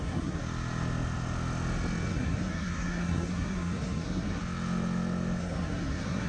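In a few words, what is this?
outboard motor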